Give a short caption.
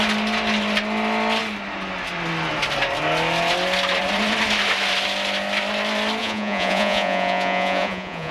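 Group H rally car's engine heard from inside the cockpit, driven hard on a gravel stage.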